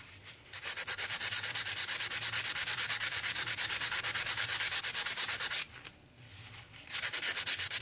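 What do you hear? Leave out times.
A steel hex nut rubbed back and forth by hand on a sheet of sandpaper: spells of fast, rasping strokes broken by short pauses.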